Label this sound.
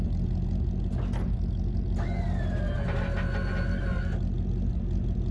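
hydraulic pump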